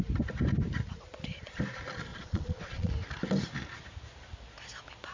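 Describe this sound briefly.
A boy whispering close to a phone's microphone, with rubbing and bumping from the handheld phone and a few sharp knocks.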